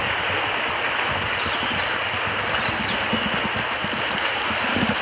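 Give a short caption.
Steady rush of water over a shallow river riffle.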